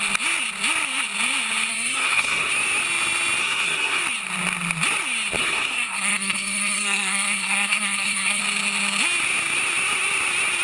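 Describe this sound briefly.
HPI Savage X 4.6 RC monster truck's small nitro engine screaming at high revs. Several times it falls back to a lower tone and is blipped before climbing again, as the throttle is let off and reapplied.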